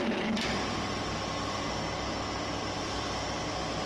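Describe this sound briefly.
Charcoal briquette extruder (screw-type charcoal stick machine) running, its electric motor and belt-driven screw humming steadily as it pushes out a charcoal stick.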